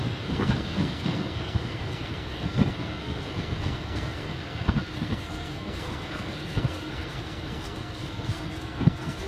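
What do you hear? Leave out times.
Running noise inside a JR 117-series electric train's passenger car, with wheels clacking over rail joints in quick succession. The audio is sped up fourfold.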